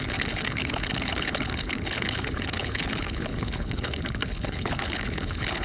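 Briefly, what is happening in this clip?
Motorcycle ridden at a steady speed in heavy rain: its engine running under a loud, even wash of wind and rain noise on the bike-mounted camera's microphone.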